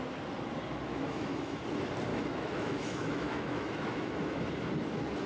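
Train running on its rails: a steady rumble of wheels and carriage noise with a low hum.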